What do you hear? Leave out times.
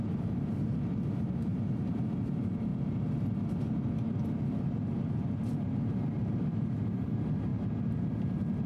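Steady cabin noise inside an Airbus A350-900 in flight: a loud, even drone of its Rolls-Royce Trent XWB engines and rushing air, with a few steady hum tones above it.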